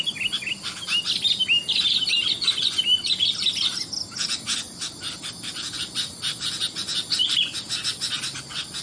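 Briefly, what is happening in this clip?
Sooty-headed bulbuls calling.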